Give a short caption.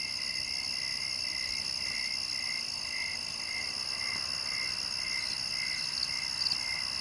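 Night insects chirping faintly.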